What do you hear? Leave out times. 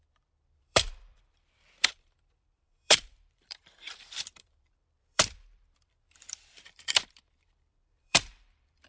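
Axe blows splitting firewood.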